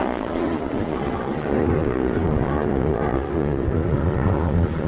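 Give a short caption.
Jet noise from BAE Hawk T1 jets flying past in formation, a loud rushing sound without a clear pitch.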